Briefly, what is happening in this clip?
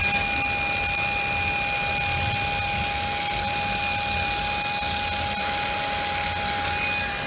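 Handheld pneumatic ratchet driving a hex bit into the bolts of a gearbox housing, running with a steady high whine.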